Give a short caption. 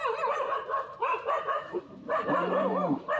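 Street dogs barking and yelping in repeated bouts.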